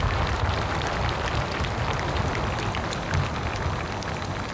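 The dying tail of a fireworks display: a faint low rumble fading away, with scattered faint crackling ticks.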